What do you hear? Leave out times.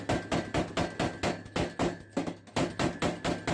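Power hammer pounding a heated steel bearing outer race in rapid, even blows, drawing it out into a knife blank.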